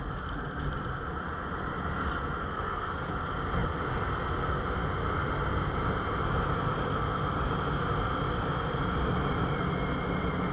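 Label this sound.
motorcycle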